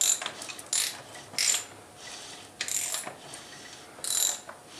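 Cam chains of a Honda CBR1000F engine clinking and rattling against the cylinder block as the crankshaft is turned by hand, in irregular short metallic bursts.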